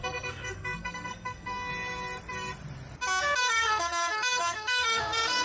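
A lorry's telolet (basuri) air horn comes in about two and a half seconds in, loud, playing a quick tune of stepped notes that jump from pitch to pitch.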